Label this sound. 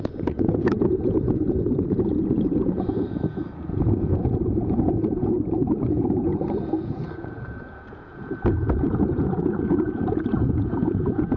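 exhaled bubbles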